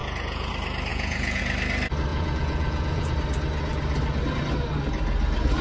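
Massey Ferguson 1835 compact tractor's diesel engine running steadily. About one and a half seconds in it steps up to a louder, fuller sound, as heard from inside the tractor's cab.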